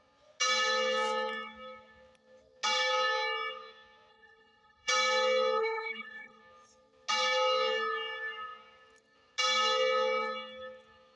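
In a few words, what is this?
church bell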